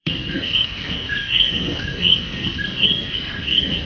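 A chorus of coqui frogs calling, each call a short lower note followed by a higher rising note, repeating about every second's fraction and overlapping, over a low background rumble. The sound starts suddenly about a quarter second in.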